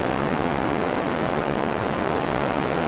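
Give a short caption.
Steady rush of sea surf and wind, even throughout.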